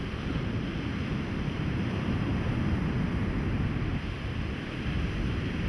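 Steady wind buffeting the microphone over the wash of surf on a sandy beach, a continuous rumbling noise with no distinct events.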